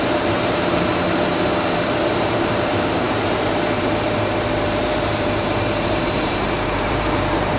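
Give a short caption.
Freight train hauled by a JR EF66 DC electric locomotive moving slowly, with steady running noise and a hum.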